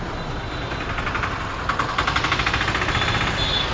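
Slow city traffic heard from a motorcycle beside a truck. A vehicle engine's rapid, even clatter comes in about a second in and grows louder about two seconds in.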